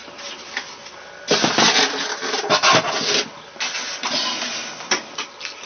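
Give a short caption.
Handling noise of a foam RC model plane.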